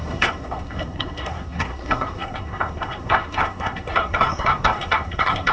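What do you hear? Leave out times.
Bolts with lock washers and flat washers being threaded by hand into the nut plates of a steel bumper bracket.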